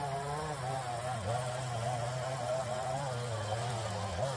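Echo CS-3510 two-stroke chainsaw running at high revs while carving into wood, its engine pitch wavering and dipping briefly as the bar bites and eases off.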